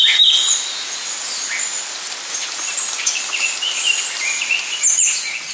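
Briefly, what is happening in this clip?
Small woodland songbirds calling: many short, high chips and thin trills from several birds.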